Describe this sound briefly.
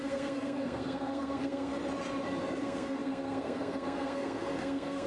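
Autorack freight cars rolling past close by: loud, steady rumble and rattle of steel wheels on rail, with a steady droning ring over the rush.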